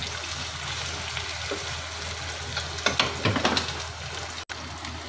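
Diced carrot, green capsicum and potato sizzling in ghee in a nonstick pan, stirred with a spatula, with a cluster of scrapes and clicks about three seconds in as the spatula works through the pan. The sound cuts out for an instant shortly before the end.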